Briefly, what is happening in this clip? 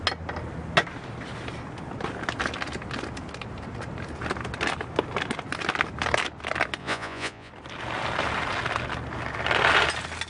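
Handling a stainless-steel hand coffee grinder and a foil coffee bag: clicks and rustles.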